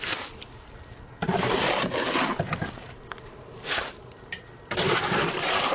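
Shovel scraping and chopping through gritty concrete mix inside a steel drum, in four strokes about every second and a half, two short and two longer.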